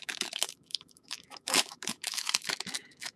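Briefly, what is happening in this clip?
A trading card pack being torn open and handled, in irregular bursts of tearing and wrapper crinkling.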